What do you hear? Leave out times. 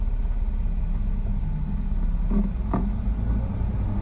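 Heavy-duty wrecker's diesel engine running with a steady low rumble as the truck creeps forward, heard from inside the cab.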